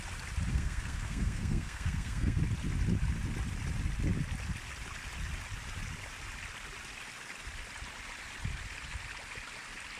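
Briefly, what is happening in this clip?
Small stream running in a shallow cascade over dark rock.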